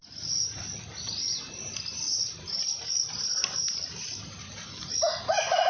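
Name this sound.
rooster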